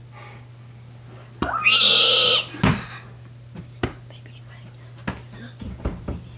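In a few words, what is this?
football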